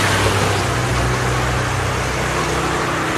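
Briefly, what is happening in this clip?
Trains in a railway cutting. First a red DB regional multiple unit runs past with high-pitched, flickering wheel squeal over a low hum.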